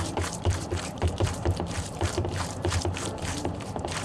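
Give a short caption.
A hand squeezing and kneading minced raw chicken breast with salt koji, grated ginger and garlic in a plastic bowl.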